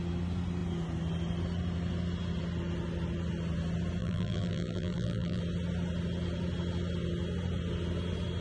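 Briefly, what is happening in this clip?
Bulldozer's diesel engine running at a steady speed, a continuous loud drone that holds without revving up or down.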